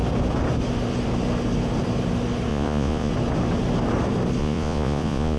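KC-10 Extender tanker's three turbofan engines at takeoff thrust as it lifts off and climbs away, heard from a distance: a steady rumble with a faint steady hum.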